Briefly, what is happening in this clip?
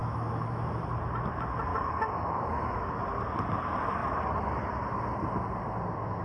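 Road traffic: a motor vehicle passes.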